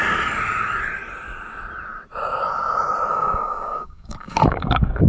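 A diver breathing slowly through a snorkel, two long hissing breaths, then water splashing a little before the end as he ducks under.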